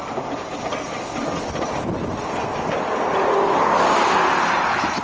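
Narrow-gauge single Fairlie steam locomotive 'Taliesin' running light past and away, its wheels clicking over the rail joints. A broad hiss swells about halfway through and then eases.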